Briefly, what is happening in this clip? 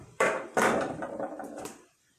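Plastic shrink wrap being cut and pulled off a cardboard board-game box.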